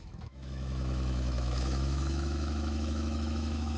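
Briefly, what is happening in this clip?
1965 American LaFrance fire truck engine running low.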